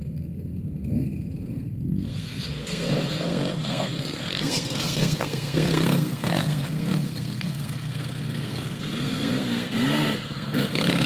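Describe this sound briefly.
Off-road enduro dirt-bike engines revving and pulling as riders work through the course, the pitch repeatedly rising and falling with throttle.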